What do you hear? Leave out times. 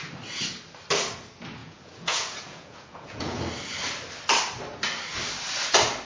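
Steel drywall taping knife scraping joint compound against a mud pan and the wall.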